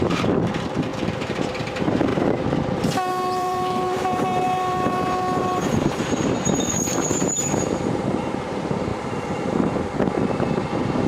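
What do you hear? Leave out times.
Sand being loaded onto a freight train: continuous noise of an electric excavator's conveyor dumping sand into open hopper wagons as the train creeps along.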